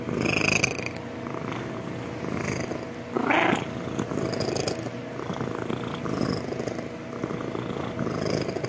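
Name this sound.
cat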